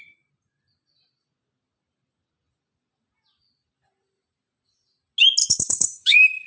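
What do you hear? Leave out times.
Chestnut-capped thrush (anis kembang) singing: two short, loud phrases of clear whistled notes that glide up and down.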